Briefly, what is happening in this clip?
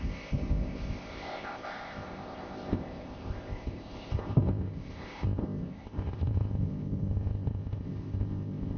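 Jet engine of a jet-powered semi truck running at high power with its afterburner lit: a loud, rough, steady roar.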